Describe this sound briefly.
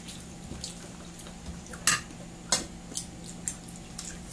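Spoons and forks clinking and scraping against plates, bowls and food containers as people eat.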